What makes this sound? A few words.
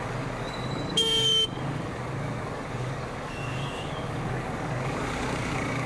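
vehicle horn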